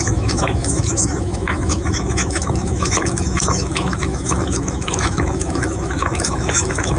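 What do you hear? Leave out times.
A long-haired dachshund licking paste from a squeeze-stick treat: a steady run of small, quick licking clicks and mouth smacks, over a low steady room hum.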